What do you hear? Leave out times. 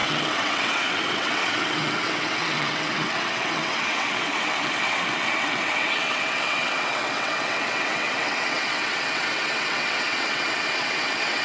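Countertop blender motor running steadily at speed, blending aloe vera gel and honey into a frothy liquid.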